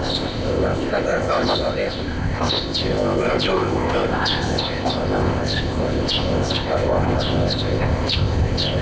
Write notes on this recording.
Easo Plaza, Captation : ZOOM H6